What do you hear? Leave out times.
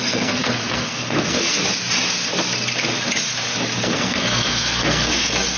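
Automated dial-table assembly machine for bolt, grommet, washer and nut parts running in production: a constant clatter of quick clicks and knocks from its grippers and parts over a steady low hum.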